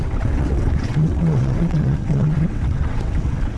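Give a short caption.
Mountain bike descending a rocky gravel singletrack at speed: a constant low wind rumble on the camera microphone, with tyres crunching over gravel and stones and frequent clicks and rattles from the bike over bumps.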